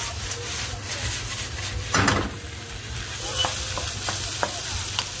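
Julienned christophene and carrots sizzling in a hot nonstick wok on a gas burner while being tossed and stirred with a wooden spoon. The sizzle is steady, with one louder swish about two seconds in and a few light clicks of the spoon against the pan near the end.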